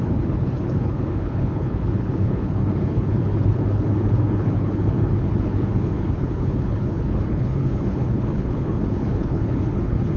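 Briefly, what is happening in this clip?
Car driving on a freeway: steady tyre and engine road noise with a low hum.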